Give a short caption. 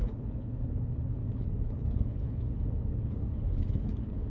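Cabin sound of a Daewoo FX116 coach's rear-mounted Doosan DL08S inline-six turbodiesel running steadily at road speed, with road and tyre noise.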